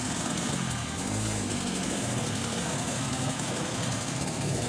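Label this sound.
dirt bike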